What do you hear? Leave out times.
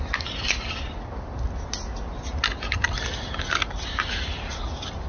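Plastic squeezy sauce bottle being opened by hand: scattered small sharp clicks and crinkles from working at the cap.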